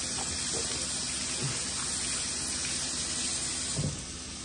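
Kitchen faucet running water over gloved hands being rinsed at the sink. About three and a half seconds in, the water sound drops away to a quieter steady hiss.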